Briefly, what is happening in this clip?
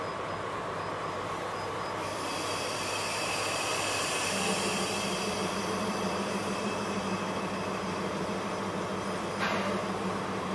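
JNR Class DE10 diesel-hydraulic locomotive running at idle close by, a steady low hum.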